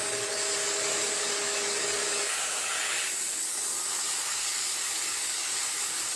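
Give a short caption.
A nozzle on a 9x20 benchtop CNC lathe blows a steady hiss at the cut as the tool turns the part.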